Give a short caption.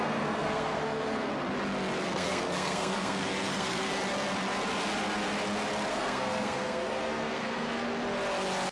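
Pre-war sports racing cars, including a 1936 Lagonda LG45, running at racing speed with engines revving, the pitch rising and falling as they accelerate past.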